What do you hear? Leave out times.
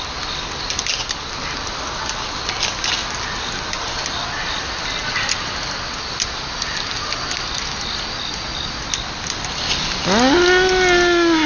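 Carving knife whittling a small piece of wood: short, irregular scraping cuts and sharp clicks.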